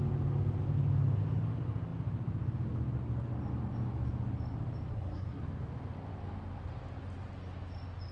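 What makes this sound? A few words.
dog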